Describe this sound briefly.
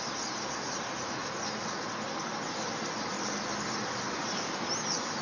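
Steady outdoor dusk ambience: an even background hiss full of many faint, rapid high chirps, with a low steady hum underneath.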